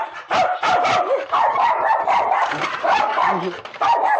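Several kennel dogs barking behind a gate: quick, overlapping barks, two or three a second, with no let-up.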